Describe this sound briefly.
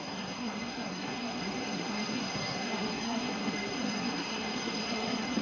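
Donghae Line electric commuter trains.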